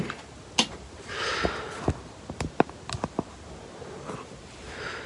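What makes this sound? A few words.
toy car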